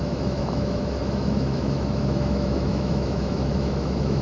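Boeing 757's jet engines at takeoff power, a steady low rumble as the airliner climbs away.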